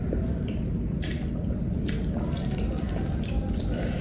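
Eating sounds from boiled balut duck eggs: wet mouth sounds as the eggs are sucked, then small crackling clicks of eggshell being picked and peeled, the sharpest about a second in.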